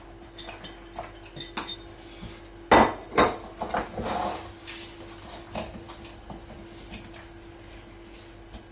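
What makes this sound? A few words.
food chopper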